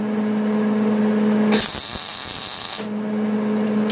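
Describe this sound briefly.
Arc welding steel.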